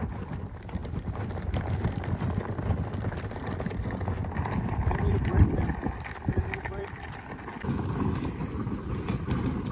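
Footsteps of several people walking at a steady pace on a packed gravel path, with faint indistinct voices.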